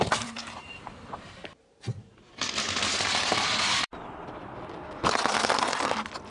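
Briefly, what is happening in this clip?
A string of separate crushing sounds as a car tyre rolls over small objects on asphalt.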